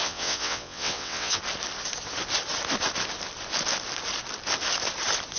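Dry leaf litter and pine needles rustling and crackling as they are disturbed, with scattered small clicks and one sharper snap about four and a half seconds in.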